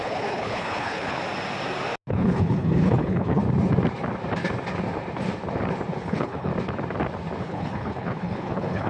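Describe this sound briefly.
Moving train heard from on board: the carriage rumbling and rattling.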